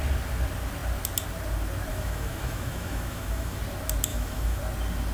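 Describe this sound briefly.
Computer mouse button clicks.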